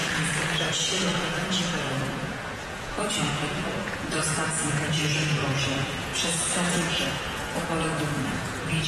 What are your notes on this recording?
Wrocław, Breslau, strolling around in Wrocław Główny main station, (Sony PCM D50, DPA4060)